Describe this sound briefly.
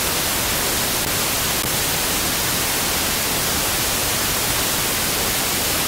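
Loud, steady static hiss with nothing else in it, strongest in the treble. It is a noise artefact in the recording rather than sound from the stage.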